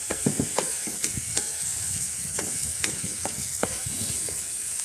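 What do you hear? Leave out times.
Chili-shallot-garlic paste and dried shrimp sizzling in hot oil in a metal wok, stirred with a wooden spatula that scrapes and knocks against the pan at irregular moments.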